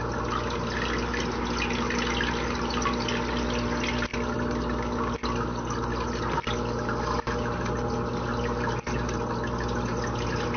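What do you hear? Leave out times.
Aquarium filter running: water trickling and splashing into the tank steadily, over a low steady hum.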